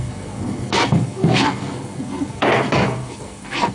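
About five separate sharp knocks and bumps, irregularly spaced, from objects and furniture being handled on a stage.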